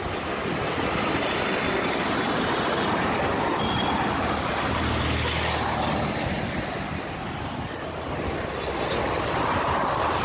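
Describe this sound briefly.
Road traffic passing close by: a city bus and motorbikes going past, their engines rumbling up and fading several times over a steady noise of tyres and traffic.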